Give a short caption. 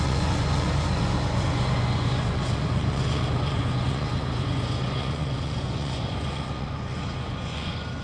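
A lashup of five Union Pacific diesel-electric locomotives (GE ES44ACs, an EMD SD70AH and a GE AC44CCTE) passing, their prime movers running with a steady low hum.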